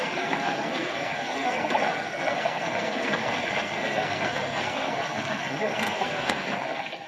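Steady lakeside ambience of water at the shoreline, a constant wash of noise that fades out near the end.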